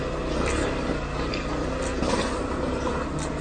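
Motorcycle engine running steadily, with a few light clicks and knocks over it.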